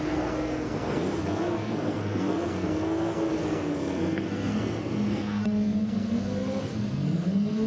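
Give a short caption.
Toyota 2JZ straight-six drag car with an automatic transmission on a quarter-mile pass. The engine is held and revved on the line.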